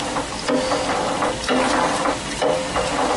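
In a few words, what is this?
shaper gears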